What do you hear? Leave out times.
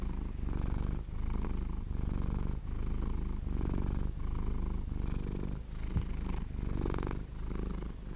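A domestic cat purring close to the microphone, a low rumble that swells and fades in an even rhythm with each breath in and out.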